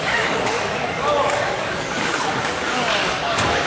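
Overlapping chatter of several spectators' voices in an ice hockey rink, with a few faint sharp clicks.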